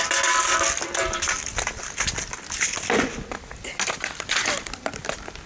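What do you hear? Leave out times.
Footsteps crunching and scuffing through scattered street litter of plastic bottles, cans and paper, with clinks and crackles as the rubbish is stepped on and kicked.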